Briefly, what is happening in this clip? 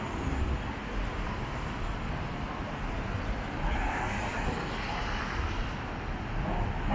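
City street traffic.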